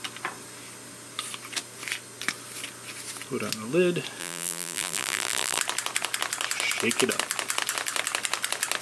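A marble rattling inside a capped plastic bottle shaken hard to mix graphite powder into ink: a fast, even clatter of about seven knocks a second starting about halfway through. Before it, a few light clicks of the bottle being handled and capped.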